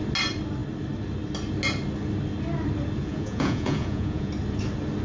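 A plate and a long-handled spoon clanking against a wok as food is tipped in and stirred. There are four sharp clanks, about half a second, two seconds and three and a half seconds in, over a steady low hum.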